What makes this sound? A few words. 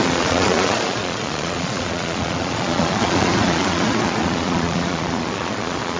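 ocean waves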